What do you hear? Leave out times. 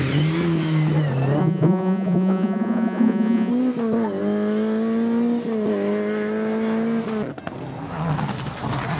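Rally cars' engines revving hard as they run past one after another. The engine note climbs and drops again and again through gear changes and lifts, with short breaks and cracks between gears.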